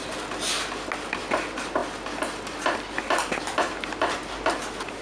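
Peeled boiled egg being grated on the fine side of a metal box grater standing on a plate: faint scraping with light, irregular clicks.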